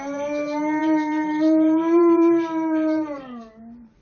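Alaskan Malamute howling: one long, loud howl that glides up at the start, holds steady, and falls away in pitch near the end.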